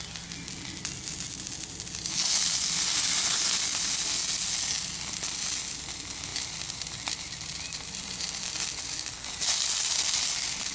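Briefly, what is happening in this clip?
Elk steak sizzling as it sears in a hot frying pan, the sizzle swelling loud several times.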